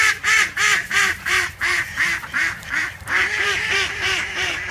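Domestic ducks quacking in a fast, unbroken series of calls, about three a second. From about three seconds in, the quacks come closer together and overlap.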